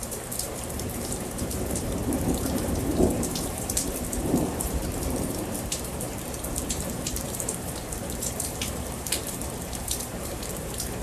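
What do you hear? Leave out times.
Steady rain falling.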